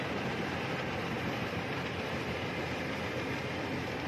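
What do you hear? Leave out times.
Yanmar rice combine harvester running through standing rice, its engine and cutting and threshing machinery making a steady, dense mechanical rattle.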